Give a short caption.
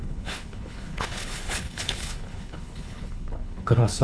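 A person chewing a bite of fresh tomato, with scattered soft mouth clicks.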